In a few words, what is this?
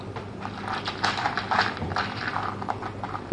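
cat eating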